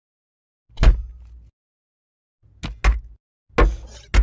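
A hard plastic handheld game console knocked and set down on a wooden tabletop: about six sharp knocks, the later ones coming in quick pairs.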